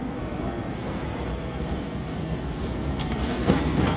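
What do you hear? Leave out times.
Diesel locomotive hauling a freight train of tank wagons across a level crossing.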